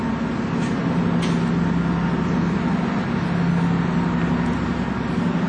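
Steady din of paper pulp processing machinery running: a low, even hum over a wash of mechanical noise.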